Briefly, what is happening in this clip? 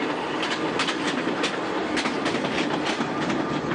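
Vintage Sóller electric tram running along its track, heard from its open-sided car: a steady rumble with wheels clacking over the rail joints.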